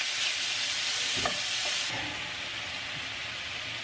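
Vegetables and curry paste sizzling in a hot frying pan on a gas hob while a wooden spatula stirs them, with a soft knock about a second in. The sizzle turns quieter and duller about one and a half seconds in.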